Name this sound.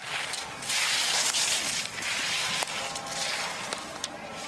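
skis on snow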